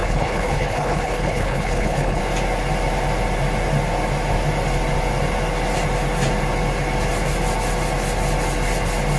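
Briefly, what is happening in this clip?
Steady hum of engine-room machinery with a held tone over a low drone.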